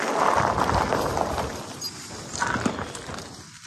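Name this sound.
footsteps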